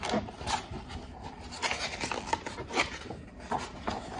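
A large picture-book page being turned by hand: quiet paper rustling and brushing in a series of short scrapes.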